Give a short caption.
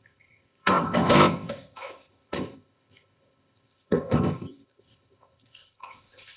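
Several sharp knocks and clatters of kitchenware.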